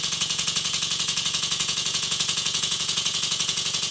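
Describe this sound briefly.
Stuart Models S50 horizontal mill steam engine running on compressed air, its exhaust puffing in a rapid, even beat. It is an older engine, well run in, that runs freely and better than a newly built one.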